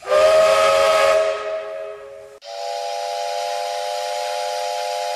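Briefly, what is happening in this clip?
A series of different steam locomotive whistles, one after another.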